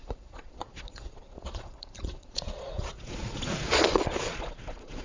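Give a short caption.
Close-miked eating by hand: chewing and crunching of fried food, mixed with the wet squish of rice and curry being worked by the fingers, with a few louder crunchy moments.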